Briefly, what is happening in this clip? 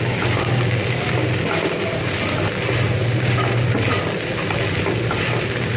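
Wooden spatula stirring and scraping rice around a nonstick pan over a low flame, with a light sizzle and many small knocks of the spatula against the pan.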